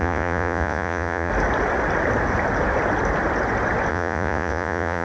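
River water flowing: a steady, even rush of water.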